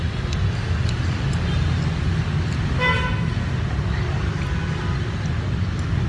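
Steady rumble of street traffic, with a vehicle horn tooting briefly about two and a half seconds in. Faint light clicks of a spoon and chopsticks against a ceramic bowl.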